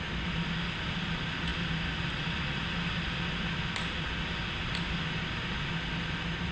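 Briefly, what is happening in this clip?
Small sharp metallic clicks of snap ring pliers and a steel snap ring being fitted into a linear bearing housing, a handful of them.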